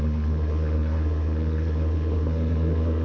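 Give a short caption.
Cessna 152 Aerobat's four-cylinder Lycoming O-235 engine and propeller droning loudly, heard from inside the cockpit. The engine note steps up and down a few times as power and airspeed change through the aerobatic manoeuvres.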